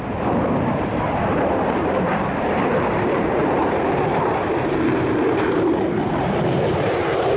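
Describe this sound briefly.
An F-16 fighter's single afterburning turbofan jet engine during a low display pass: a loud, continuous jet roar with a sweeping, phasing rush.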